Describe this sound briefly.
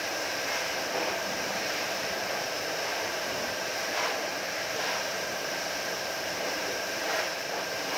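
Steady hiss of a handheld spray gun on a hose washing the coil of a window air conditioner, with a steady whine under it and a few brief spatters.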